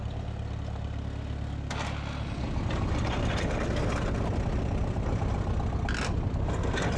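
An old tractor engine running at idle. About two and a half seconds in it gets louder and rougher, with a few sharp metallic clanks.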